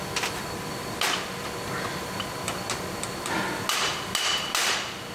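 Master cylinder knocked against a steel bench vise: about seven sharp, irregular metallic knocks, the strongest in the second half, with a short ring after the last. The cylinder is being banged to jar its stuck internal piston loose for disassembly.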